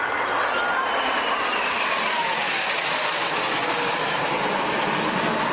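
A formation of Kawasaki T-4 twin-engine jet trainers flying over, a loud steady jet roar with whining tones that fall in pitch as the jets pass.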